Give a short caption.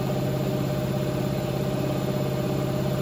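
Hotpoint WMA64 washing machine's newly fitted drum motor whining as it speeds up the drum. The whine rises in pitch and grows louder.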